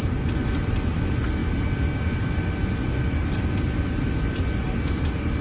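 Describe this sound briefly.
Cabin noise inside a Boeing 787-9 Dreamliner on takeoff: the engines at takeoff power over a heavy runway rumble during the takeoff roll.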